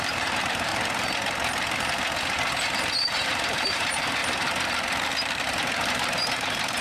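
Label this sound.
bulldozer engine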